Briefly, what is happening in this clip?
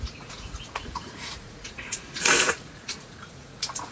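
Hand-eating at a meal: fingers scooping rice from steel plates with scattered light clinks and taps, and chewing.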